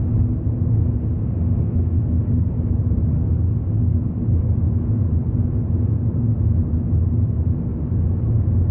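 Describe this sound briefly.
Steady low rumble of engine and tyres heard inside the cabin of a 2010 Fiat Linea Dual Logic cruising on a wet highway.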